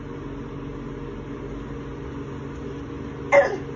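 Steady mechanical hum, like a running fan, in a small room. About three and a half seconds in, a toddler gives one short vocal sound that falls in pitch.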